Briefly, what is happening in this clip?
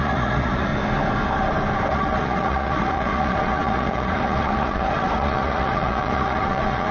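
Cooled beer wort running from a tube into a glass carboy fermenter, a steady splash of liquid inside the glass.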